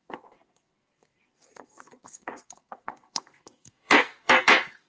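Sports trading cards being handled on a table: a run of light clicks and taps, then three quick, loud swishing slides of cards close together about four seconds in.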